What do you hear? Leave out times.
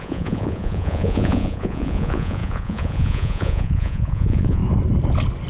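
Wind buffeting the microphone and choppy water slapping against a small boat's hull, with occasional light knocks.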